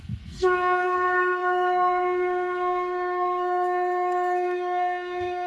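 A conch shell (shankh) blown in one long, steady, unwavering note that starts about half a second in, just after a brief low rumble.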